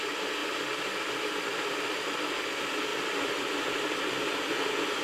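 Electric water heater heating water: a steady, even hiss of the water working up toward the boil.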